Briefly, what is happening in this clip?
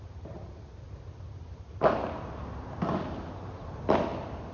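Padel ball being hit back and forth with padel rackets during a rally, with bounces off the court and walls.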